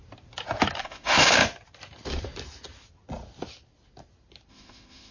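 A plastic VHS cassette being pushed into its cardboard sleeve, a rough scraping rustle that is loudest about one and a half seconds in. It is followed by a few softer rustles and light knocks as the boxes are handled and set down on a bedspread.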